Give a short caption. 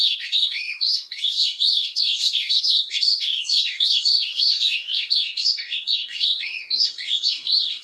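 Ultramarine grosbeak (azulão) singing a continuous, rapid, rambling warble of short high notes without pauses, louder in a few stretches. The keeper wonders whether this is surdina, the soft run-on subsong.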